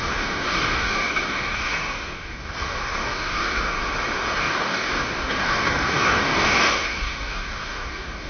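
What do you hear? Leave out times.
Ocean surf breaking and washing up the beach, its hiss swelling and fading several times as waves come in, over a steady low rumble of wind on the microphone.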